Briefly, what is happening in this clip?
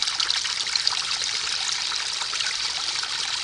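Small, shallow rocky stream trickling and splashing steadily over stones and around bare feet and a hand held in the current.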